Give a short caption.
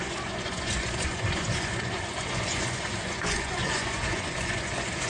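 Mala xiang guo sizzling in an enamelled pan while a wooden spoon stirs it, with a few sharp knocks of the spoon against the pan.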